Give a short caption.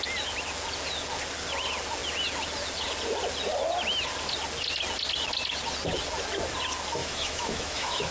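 Wild birds calling in the bush: many short, arching chirps and quick clusters of high notes, scattered through the whole time.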